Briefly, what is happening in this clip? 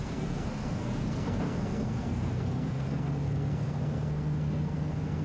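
Kiha 75 series diesel railcar running between stations, heard from inside the passenger car: the Cummins diesel engine's steady drone over a constant wash of running noise.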